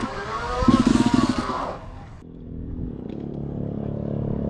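Two-stroke dirt bike engine revving, its pitch rising and falling; about two seconds in, the sound cuts to a quieter, steady engine running.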